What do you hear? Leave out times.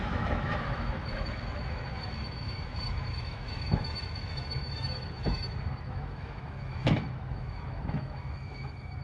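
Road and tyre noise of a car driving, heard from inside the cabin.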